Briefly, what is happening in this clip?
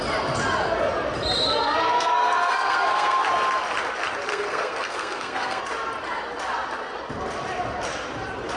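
Basketball game sounds on a hardwood gym court: a ball dribbling and the spectators' voices.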